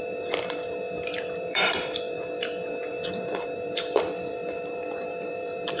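Scattered light clicks and clinks of fingers and food against a ceramic plate while eating by hand, with one sharper, ringing clink about one and a half seconds in. A steady hum runs underneath.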